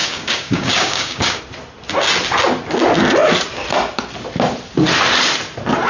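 Zipper of a hard-shell suitcase being pulled shut in a series of short strokes, as the overfull lid is forced closed. A thump at the very start as the lid is pressed down.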